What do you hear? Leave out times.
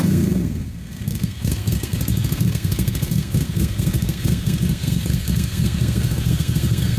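Roush 427R V8 in a Cobra replica cold-started on Holley fuel injection without touching the throttle, exhausting through side pipes.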